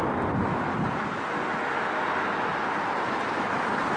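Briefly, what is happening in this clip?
Steady rolling noise of a double-stack container freight train crossing a steel girder bridge, mixed with cars passing on the road below.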